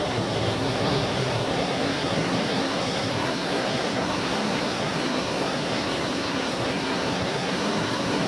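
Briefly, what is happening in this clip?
Floodwater rushing over a low concrete dam spillway.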